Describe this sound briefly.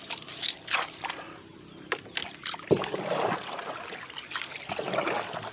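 Water sloshing and splashing against a wooden dugout canoe as it is paddled and worked among poles, in irregular bursts.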